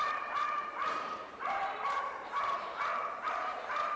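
A dog barking over and over in a steady string, about two barks a second.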